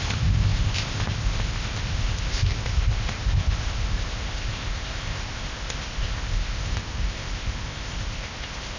Rainfall from inside a house
rain, rainfall, raining